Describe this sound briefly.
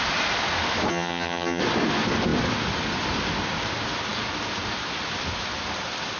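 Steady rain falling on trees during a thunderstorm.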